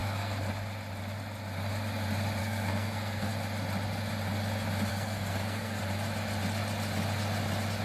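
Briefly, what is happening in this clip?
Farmall 656 tractor engine running steadily while pulling a small square baler through a windrow of hay. It grows gradually louder as the tractor comes closer.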